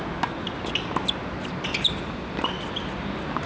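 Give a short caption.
Tennis rally.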